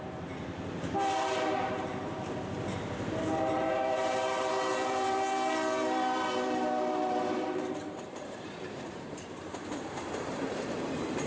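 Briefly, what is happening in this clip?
EMD GP9 diesel locomotive's air horn sounding the grade-crossing signal: long, long, short, long.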